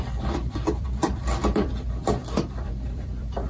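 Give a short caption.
Congo African grey parrot biting and tearing at a cardboard tissue box.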